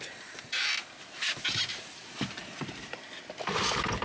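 Soft rustling and a few light knocks as a person shifts on a cushioned bench and reaches down to the white wooden slatted pull-out frame beneath it, with a louder scraping rustle near the end as he takes hold of the frame.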